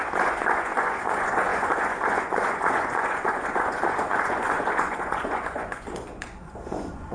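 Audience applauding with many hands clapping, the applause dying away about five and a half seconds in.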